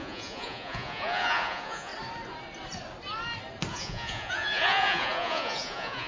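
Athletic shoes squeaking on a hardwood gym floor in short, high squeaks, with a few sharp knocks of a volleyball, over the voices of people in the hall.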